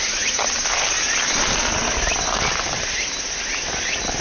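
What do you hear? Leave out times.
Steady high-pitched insect chorus, a fine rapid trill, with faint short chirps repeating over it.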